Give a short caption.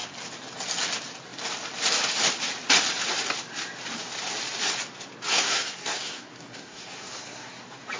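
Clear plastic bag crinkling and rustling unevenly as a backpack is pulled out of it and handled.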